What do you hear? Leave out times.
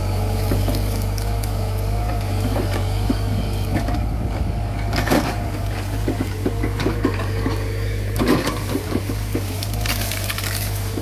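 Komatsu PC75 excavator's diesel engine running steadily while its bucket breaks and crushes branches and brush, giving many sharp cracks and snaps of splintering wood.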